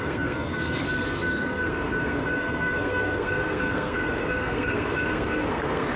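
Steady low rumble of an approaching freight train, not yet in sight, mixed with passing road traffic. A faint steady high tone runs until about five and a half seconds in, and a bird chirps twice.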